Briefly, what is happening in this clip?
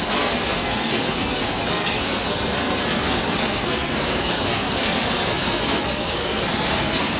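Steady industrial noise of a running Crabtree F1 sheet coating line and its tunnel oven.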